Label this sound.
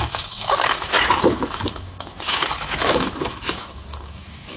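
plastic wrap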